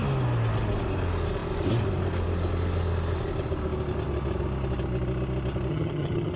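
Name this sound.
quad engine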